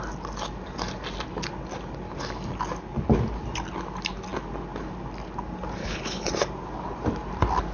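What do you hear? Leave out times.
Close-up eating sounds: chewing and crunching of food.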